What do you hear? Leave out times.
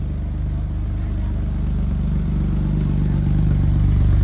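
A classic car's engine running at low speed as the car drives slowly past, growing louder as it comes close.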